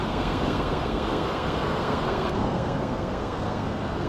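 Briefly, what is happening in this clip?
Small waves breaking and washing up on a sandy shore, with wind on the microphone.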